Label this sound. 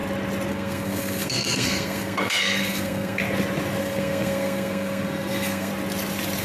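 cooking utensils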